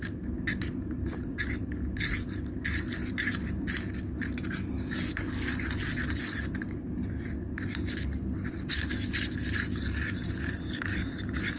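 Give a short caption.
A spoon scrapes and stirs inside a stainless steel tumbler, churning thick glue-and-paint slime as detergent-water activator is worked in. The scrapes come quick and irregular over a steady low hum.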